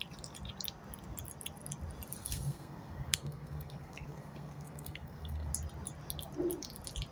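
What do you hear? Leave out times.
A kitten chewing a piece of raw steak: faint, irregular wet clicks and smacks of its teeth and mouth on the meat.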